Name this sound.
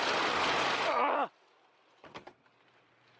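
wind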